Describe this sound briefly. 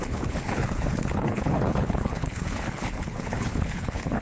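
Wind buffeting the microphone aboard a fishing boat at sea, over the steady running noise of the boat and water along the hull.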